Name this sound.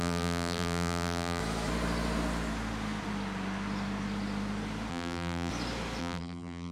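car engine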